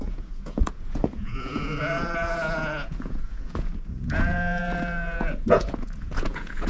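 Two long bleats from the mixed flock of sheep and goats. The first wavers in pitch and lasts about a second and a half, and the second is steadier and a little over a second long.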